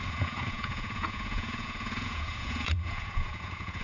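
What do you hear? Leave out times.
KTM EXC enduro motorcycles' single-cylinder four-stroke engines running at low, varying revs while picking along a rutted mud lane.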